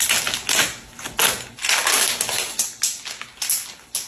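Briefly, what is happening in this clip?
Food packaging crinkling and items tapping on a stone kitchen countertop as they are handled, a faint irregular run of short crackles and taps.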